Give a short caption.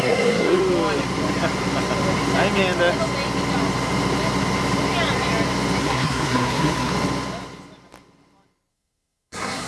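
A boat's engine running under way with a steady drone.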